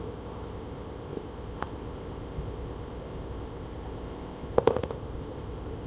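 A putter strikes a golf ball with a faint click, then about three seconds later the ball clatters as it drops into the cup, in a quick cluster of knocks that is the loudest sound here.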